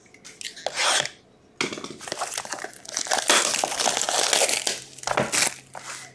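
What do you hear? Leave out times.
Plastic wrapping tearing and crinkling in irregular bursts as a sealed box of hockey cards is unwrapped and opened.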